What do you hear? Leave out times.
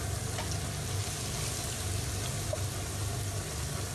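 Minced garlic sizzling steadily in hot cooking oil as it fries toward golden brown, stirred with a wooden spatula. About a dozen short sharp clicks and pops are scattered through it.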